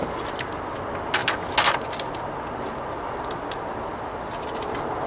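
A paper instruction leaflet being handled and unfolded: a short cluster of crisp rustles and crinkles about one and a half seconds in, then a few lighter ticks near the end.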